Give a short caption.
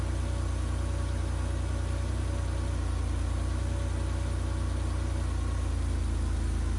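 1984 Porsche 911 Carrera's air-cooled 3.2-litre flat-six idling steadily, heard close to the engine with the rear lid open.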